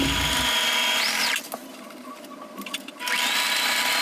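Electric household sewing machine stitching in two short runs of about a second and a half each, with a pause of nearly two seconds between them.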